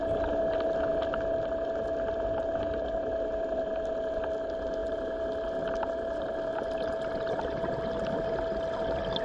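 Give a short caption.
Underwater ambience: a steady hum holding one constant tone, with scattered faint clicks.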